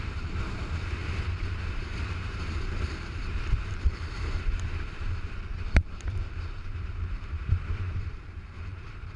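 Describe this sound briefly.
Wind buffeting a body-mounted action camera's microphone during a fast descent on snow, over the steady hiss and scrape of the run across packed, tracked snow.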